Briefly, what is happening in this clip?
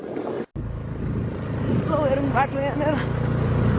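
Motorcycle engine running with a steady low rumble while riding.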